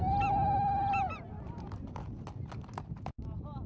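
Animal calls: a long, wavering, pitched call, then a run of sharp clicks mixed with short calls.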